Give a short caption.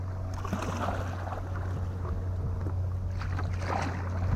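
Kayak paddle dipping into river water, a few soft strokes and splashes, over a steady low hum.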